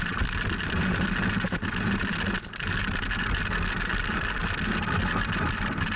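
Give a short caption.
Wooden toboggan sliding fast over packed snow.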